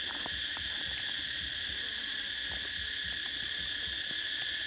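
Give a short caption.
Steady, high-pitched chorus of insects, unbroken throughout. A few faint clicks and knocks come through it, from a ladle and bowls being handled at the cooking pan.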